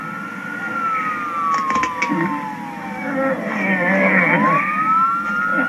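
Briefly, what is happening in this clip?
Police siren wailing, heard through a TV speaker.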